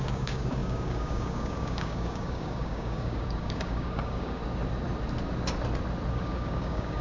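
Lippert through-frame RV slide-out motor running steadily with a faint whine as it draws the slide room in, with a few light clicks along the way.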